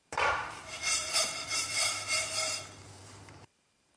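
A nonstick frying pan of dry vermicelli being worked on a gas hob while the vermicelli toasts. A sharp knock comes near the start, then the strands rub and scrape against the pan in uneven surges for about three seconds before fading.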